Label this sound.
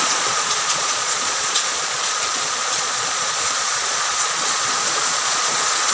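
rain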